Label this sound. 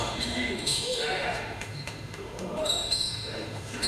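buzzer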